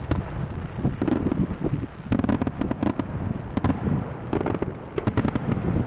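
Daytime aerial fireworks shells bursting overhead: many rapid, overlapping bangs and crackles over a continuous low rumble, coming in dense volleys that are heaviest in the middle and second half.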